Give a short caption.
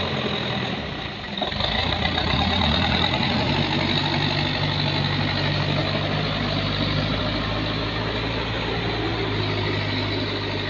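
Backhoe loader's diesel engine running under load as the machine pushes dirt and drives back and forth, the engine speed stepping up and down.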